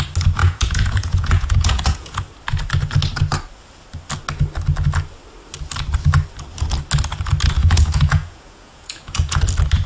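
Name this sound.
computer keyboard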